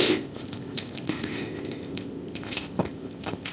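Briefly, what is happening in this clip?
Mouth sounds of biting into and chewing a chocolate-coated caramel bar, faint and clicky, with the foil wrapper crinkling in the hand.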